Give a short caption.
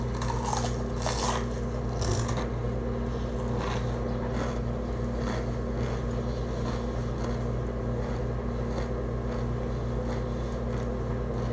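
A mouthful of stacked tortilla chips being bitten and chewed.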